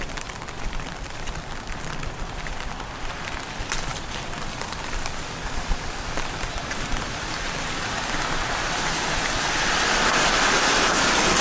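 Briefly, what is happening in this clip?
A Nissan minivan drives past on wet asphalt.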